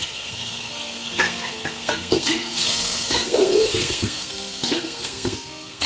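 Cauliflower florets and fried potato pieces being stirred into a sizzling spice masala in a metal pan with a metal spoon: a steady sizzle with irregular scrapes and knocks of the spoon against the pan. The sizzle swells louder about halfway through.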